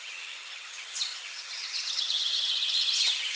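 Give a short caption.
Songbirds singing in a dense woodland chorus: overlapping chirps and fast trills.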